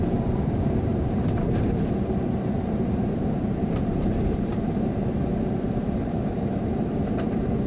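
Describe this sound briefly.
Car driving, heard from inside the cabin: a steady rumble of engine and tyre noise, with a few faint ticks.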